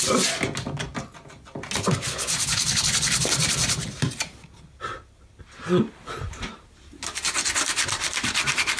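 Scissor blade scraped rapidly back and forth across the face of a DVD disc, in three spells of quick, even strokes with short pauses between.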